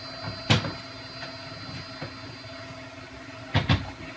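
Plastic knocks as a Bambu Lab AMS filament unit is handled and set down on top of a 3D printer: one sharp knock about half a second in, then a few more close together near the end. A steady background hum of running machines sits under them.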